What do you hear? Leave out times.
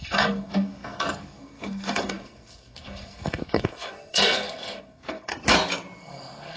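A string of clanks, scrapes and knocks from handling the steel offset smoker and its firewood while tending the fire.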